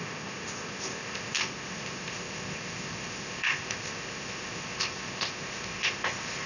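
A few sharp plastic clicks and taps from handling a glitter glue tube: one clear click early on, the loudest a little past halfway, then four lighter clicks close together near the end.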